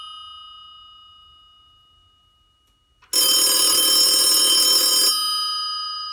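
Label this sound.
telephone bell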